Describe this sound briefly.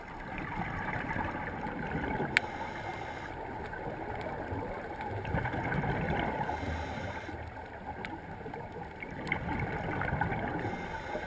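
Scuba diver's breathing heard underwater through a camera housing.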